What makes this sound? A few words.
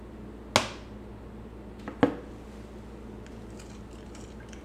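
kitchen utensils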